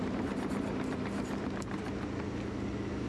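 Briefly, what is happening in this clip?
Takeuchi TB2150 excavator's diesel engine running steadily, with an even low hum that holds the same pitch.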